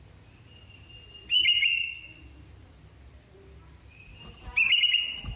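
Sooty-headed bulbul calling: two loud bursts of quick chirpy whistled notes about three seconds apart, each led in by a faint thin whistle. A low thud comes just before the end.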